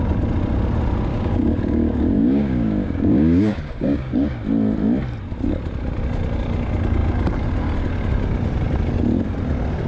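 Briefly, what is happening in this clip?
Enduro dirt bike engine under way on a forest trail, revving up and down as the throttle is opened and closed.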